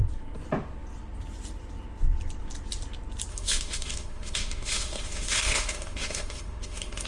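Trading cards and their foil pack wrappers being handled: irregular crinkling, rustling and small clicks, busiest in the second half, with a single low thump about two seconds in.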